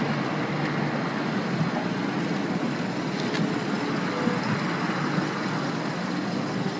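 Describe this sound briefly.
Steady rushing outdoor background noise, with a few faint brief chirps and ticks.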